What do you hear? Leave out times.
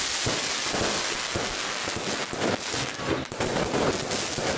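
Fireworks going off in a display. A dense crackling hiss fills the first part.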